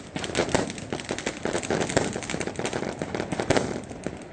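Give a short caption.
Fireworks going off.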